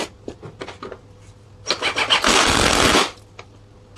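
Impact wrench running the top nut down onto a VW T5 coilover strut: two loud bursts of rattling hammering, the first lasting over a second about two seconds in, the second starting near the end. Light clicks and knocks of parts being handled come before.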